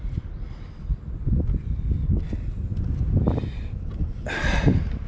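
Footsteps on wooden deck boards and a handheld camera being picked up and handled: uneven low thumps, with a brief loud rustle about four and a half seconds in.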